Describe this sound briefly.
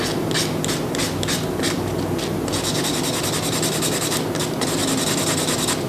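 Nail buffer block sanding an artificial nail tip in quick back-and-forth strokes.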